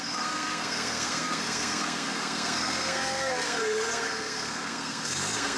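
TYM T264 compact tractor's diesel engine running steadily while its hydraulic loader works a grapple against a small tree's roots. Near the end the engine revs up as the throttle is raised for more hydraulic flow.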